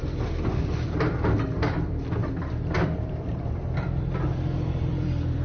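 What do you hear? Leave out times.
Kato crawler excavator's diesel engine running steadily under load, heard from inside the cab.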